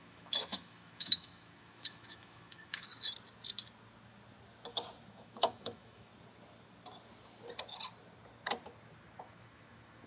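Spanner wrenches clinking against the seamer's steel shaft and chuck tooling as the chuck is tightened on: faint, irregular metallic clicks and taps, a few ringing briefly, most of them in the first four seconds and a sharper one near nine seconds.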